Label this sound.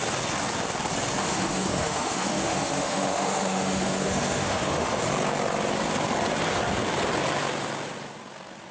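helicopter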